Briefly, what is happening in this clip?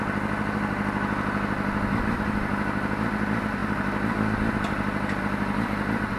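Honda CBR600RR's inline-four engine idling steadily.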